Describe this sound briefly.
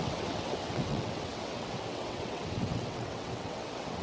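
Wind-driven waves breaking and washing over a rocky lake shore in a steady rush, with strong wind buffeting the microphone.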